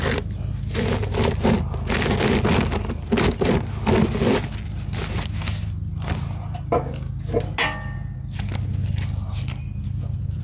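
A plastic firewood bag rustling and crinkling in a string of short scrapes as it is worked over the bagging station's sheet-metal barrel. About eight seconds in there is one sharp clank with a short ring.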